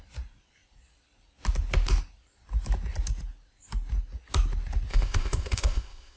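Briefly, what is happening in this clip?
Computer keyboard typing in several quick bursts of key clacks, each burst the length of a short command.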